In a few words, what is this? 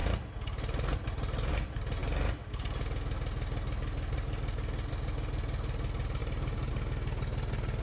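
small engine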